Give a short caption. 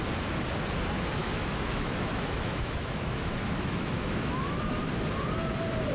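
Waterfall and creek rushing in a sandstone slot canyon, a loud, steady wash of falling water.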